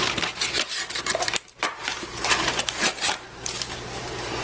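Trading cards and their cardboard box being handled: a run of crisp rustles and light clicks as a card is slid out and the box lifted, quieting after about three and a half seconds.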